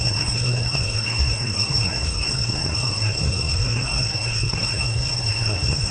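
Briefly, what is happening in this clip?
Insects droning in the forest: a continuous shrill high tone that never breaks, over a low background rumble.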